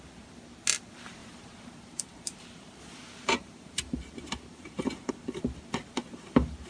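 Screwdriver turning the mounting screws of a circuit board into a sheet-aluminium enclosure: a run of small sharp clicks and ticks, sparse at first and coming quicker in the last few seconds.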